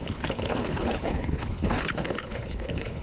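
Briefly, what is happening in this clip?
Enduro mountain bike ridden fast down a dirt forest singletrack: tyres running over dirt and leaves, with frequent short rattles and knocks from the bike over bumps and wind buffeting the microphone.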